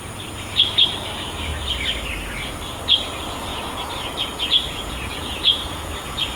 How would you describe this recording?
Birdsong, Traffic Sound, in the Park, Zoom H2n MS+ XY